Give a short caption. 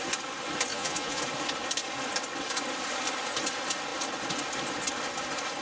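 Heavy rain pelting a car's roof and windshield, heard from inside the cabin, steady throughout, with many sharp scattered clicks of small hailstones striking the car.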